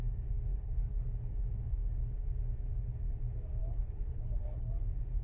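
Steady low rumble aboard a container ship under way, with a faint steady high-pitched whine above it.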